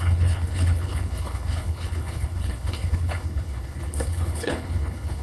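Wire whisk stirring thin batter in a glass bowl, with light irregular taps and scrapes against the glass and one sharper clink near the end, over a steady low hum.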